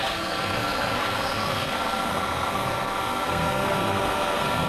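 A steady mechanical drone with an even hiss and a few held tones, unchanging throughout.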